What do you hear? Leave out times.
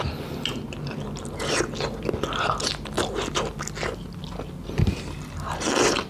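Close-miked eating sounds of a person biting and chewing boiled vegetables.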